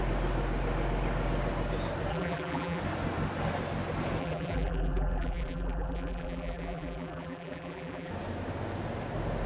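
A rigid-hull inflatable patrol boat running fast: a steady engine drone under the rush of water and wind noise, easing slightly toward the end.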